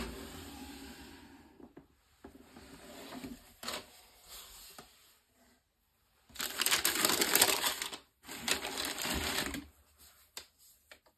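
Tissue paper crinkling and rustling as it is folded back and a sneaker is lifted out of a cardboard shoebox, in several stretches, the loudest in the second half. Lighter handling sounds and a few small taps come between and near the end.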